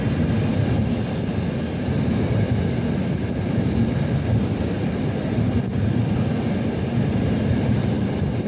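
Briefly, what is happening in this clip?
Container freight train of Tesco-branded intermodal boxes on flat wagons passing close by at speed: a loud, steady rumble of wagon wheels on the rails with faint scattered clicks, under a station's arched trainshed roof.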